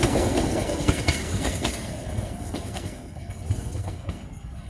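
Passenger train cars rolling past close by, the wheels clacking over the rail joints, then fading about three seconds in as the train draws away.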